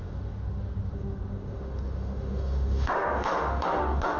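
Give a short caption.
A steady low room hum.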